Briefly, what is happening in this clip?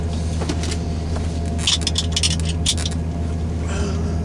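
A 1978 Pontiac Bonneville's 301 cubic-inch V8 with a two-barrel carburettor idling steadily, heard from inside the cabin, with a few sharp clicks.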